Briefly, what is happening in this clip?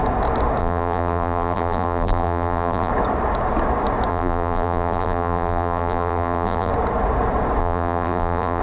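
Steady road and engine noise of a car driving at speed, heard from inside the cabin.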